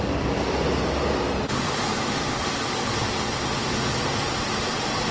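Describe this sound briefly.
City street ambience.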